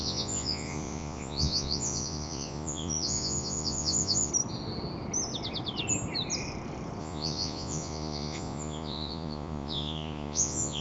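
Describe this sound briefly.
Several small birds chirping and singing, with short calls and fast trills overlapping, over a steady low background noise.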